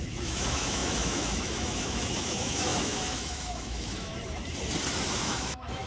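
Ocean waves and surf washing as a loud, steady rush, with wind rumbling on the microphone and faint voices under it. It breaks off suddenly just before the end.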